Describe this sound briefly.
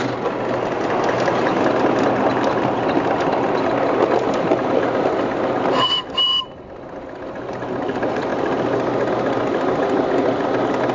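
A 7¼-inch gauge coal-fired live-steam Wren locomotive running along the track with a steady noise, heard from the footplate.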